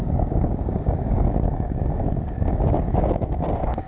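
Wind buffeting the microphone of a camera riding down a zipline: a loud, unbroken rushing noise heaviest in the low end.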